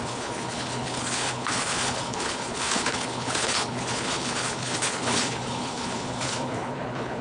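Clear plastic packaging bag crinkling and rustling as it is pulled open and the dress inside is worked out, with a few sharp crackles, most of them in the middle; the crinkling dies away about six and a half seconds in. A faint steady hum runs underneath.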